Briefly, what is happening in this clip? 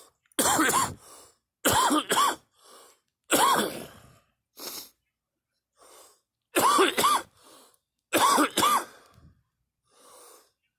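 A person in a long coughing fit.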